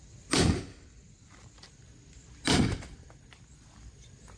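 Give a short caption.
A sledgehammer strikes the back of an axe head wedged in a log.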